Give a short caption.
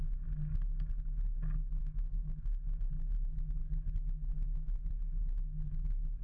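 Mountain bike rolling over a gravel track, heard through a handlebar-mounted camera: a steady low rumble of tyre, wind and frame vibration, with many small knocks from the stones.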